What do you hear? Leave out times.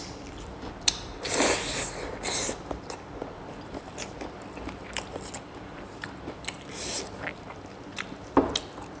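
Close-up chewing and mouth sounds of a person eating rice and pork by hand: a steady run of short wet clicks and smacks.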